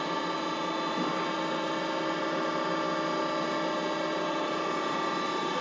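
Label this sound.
milling machine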